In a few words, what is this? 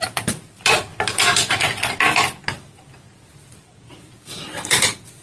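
puppet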